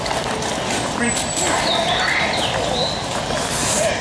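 Short high bird chirps over steady outdoor background noise, with faint voices underneath.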